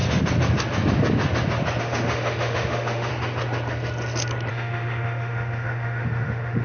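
Freight train cars rolling away, their wheels clicking rhythmically over the rail joints and fading out a little past halfway through. A steady low hum continues underneath.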